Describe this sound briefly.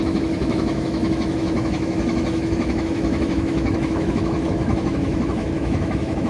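A large engine running steadily.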